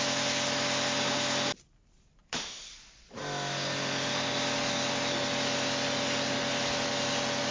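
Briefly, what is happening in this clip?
Electric pressure washer running: a steady motor hum under the hiss of the water jet.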